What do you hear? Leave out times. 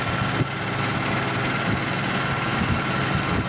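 John Deere 7810 tractor's six-cylinder diesel running steadily as it tows a Strautmann Vitesse silage wagon through the grass, with a thin steady high whine over the engine noise.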